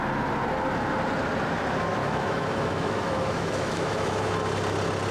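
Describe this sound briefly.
A car driving in and pulling up: a steady rush of engine and tyre noise.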